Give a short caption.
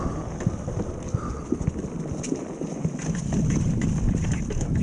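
Mountain bike riding along a dirt trail and wooden boardwalk: a steady low rumble of tyres and wind on the bike-mounted microphone.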